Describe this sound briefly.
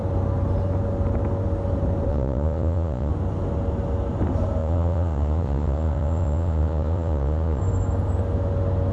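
City street traffic noise: a steady low engine drone from motor vehicles.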